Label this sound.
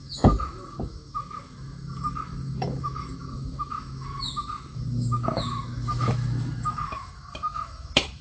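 birds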